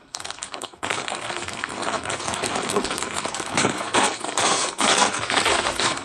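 Gift wrapping paper crinkling and tearing as a present is unwrapped by hand: a dense, crackly rustle that starts about a second in and keeps going until just before the end.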